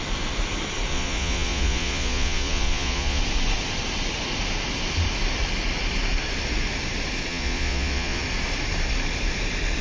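Water rushing steadily over a low dam spillway.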